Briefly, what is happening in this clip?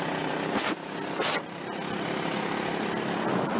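Go-kart engine running hard, heard from on board the moving kart with a rush of wind and track noise.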